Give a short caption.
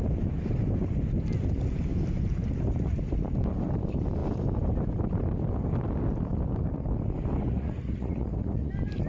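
Wind buffeting the microphone in a steady rush, with small sea waves washing against shoreline rocks.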